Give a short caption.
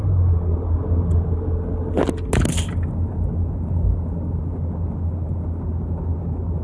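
1989 Jeep Cherokee's 4.0-litre inline-six running, heard from inside the cab.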